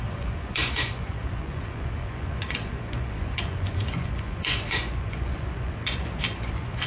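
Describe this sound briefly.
Click-type torque wrench breaking over on the camshaft cap bolts of a Kawasaki KFX 400 cylinder head.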